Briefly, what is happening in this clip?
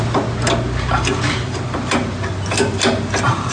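Irregular metal clicks and clinks of hand wrenches on the 18 mm lower mounting bolt of a rear shock absorber as the bolt is worked loose by hand, over a faint low hum.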